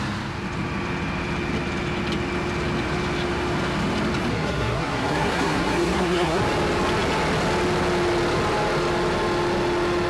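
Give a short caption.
Tractors mowing grass, their diesel engines running steadily under load with the mowers cutting.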